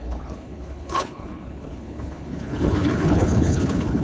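Apples tumbling out of a tipped wooden bin into an open-top hopper-bottom trailer: a dense rush of rolling, knocking fruit that starts about two and a half seconds in and is the loudest sound. A forklift engine runs low underneath, with a single knock about a second in.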